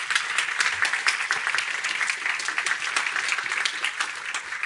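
Audience applauding: many hands clapping at once, close together and steady.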